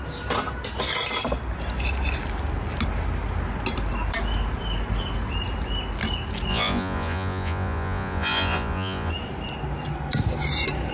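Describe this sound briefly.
Metal serving cutlery clinking and tapping against porcelain plates and a serving platter as food is served, in irregular sharp clinks.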